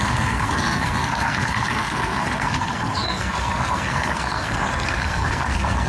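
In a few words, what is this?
water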